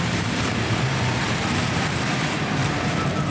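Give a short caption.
Engines of several demolition derby cars running and revving together: a loud, steady din of motors.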